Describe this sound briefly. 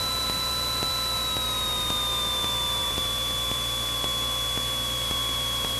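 Cessna 172N's four-cylinder Lycoming engine and propeller heard from inside the cabin in flight: a steady drone and hiss with a high, steady whine.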